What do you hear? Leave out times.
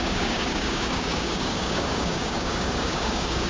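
Steady rush of slurry water running over shaking tables and sluices in tin ore gravity separation, with a faint machine hum underneath.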